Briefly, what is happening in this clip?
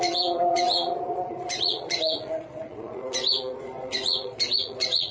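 Caged scarlet minivet calling.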